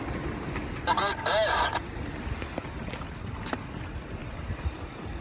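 In-cab sound of a Toyota LandCruiser 100 Series 4WD creeping over a rough sandy track: a steady engine and tyre rumble with knocks and rattles as it rides the bumps. About a second in comes a short, thin-sounding burst of voice, like a call over a two-way radio.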